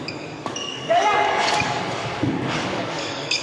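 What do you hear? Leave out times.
Badminton doubles play on a wooden court: shoes squeaking sharply again and again, and rackets striking the shuttlecock during rallies, with voices and calls ringing in a large hall.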